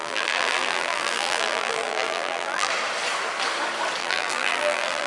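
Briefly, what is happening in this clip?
Youth ice hockey play on a rink: skate blades scraping and carving the ice, with repeated clicks and clatter of sticks on the ice.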